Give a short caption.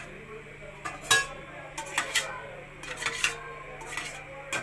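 A spoon clinking and scraping against a glass dish and a ceramic bowl in quick, irregular clinks as jelly is spooned onto custard.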